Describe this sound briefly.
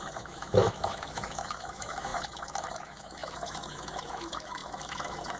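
Kitchen faucet running a thin stream of water into a plastic cup in a stainless-steel sink, a steady splashing hiss.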